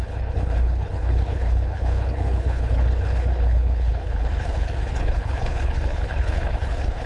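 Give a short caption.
Piper Archer II's four-cylinder Lycoming O-360 engine running at low power, heard from inside the cabin while the plane rolls out and taxis after landing.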